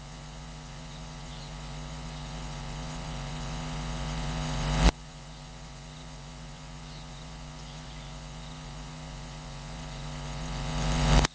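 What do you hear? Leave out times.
Electrical mains hum with a ladder of even harmonics.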